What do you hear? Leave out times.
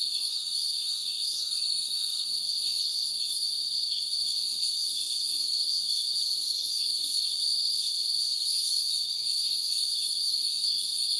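Many Japanese wind bells (fūrin) tinkling irregularly in the breeze, over a steady high-pitched drone of insects.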